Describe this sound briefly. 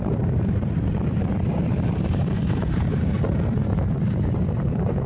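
Steady wind rumble buffeting the microphone, with a departing Westland Lynx helicopter's engine and rotor noise behind it as it flies away.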